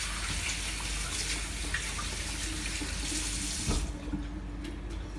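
Kitchen faucet running water as hands are rinsed under it, then turned off with a click about three and a half seconds in.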